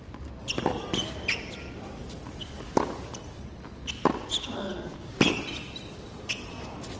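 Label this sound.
tennis rally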